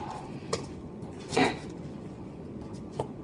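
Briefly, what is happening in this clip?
Knife cutting through an onion onto a flexible plastic cutting mat.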